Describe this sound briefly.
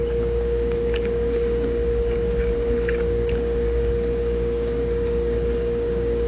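Soft chewing of a sandwich.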